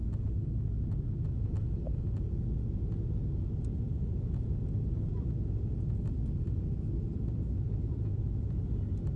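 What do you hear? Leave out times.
Steady low rumble of jet engines and rushing air inside an airliner cabin during the descent to landing.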